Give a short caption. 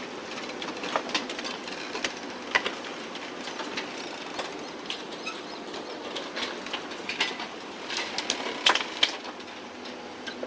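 Rushing, churning water from a cargo ship's propeller wash.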